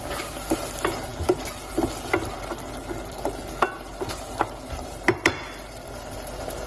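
Wooden spoon stirring diced tomato and onion frying in oil in a stainless steel pot, knocking against the pot's sides over a steady sizzle. The knocks stop about five and a half seconds in, leaving the sizzle.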